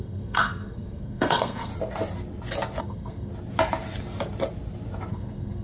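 A few soft clicks and taps of a metal measuring spoon against a plastic spice container while onion powder is scooped out.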